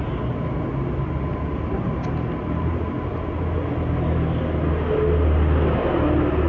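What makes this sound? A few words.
background noise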